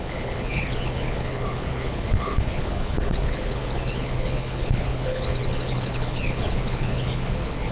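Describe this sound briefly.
Small songbirds singing faintly, several phrases with quick, evenly spaced trills.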